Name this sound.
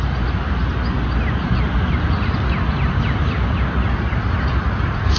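outdoor ambience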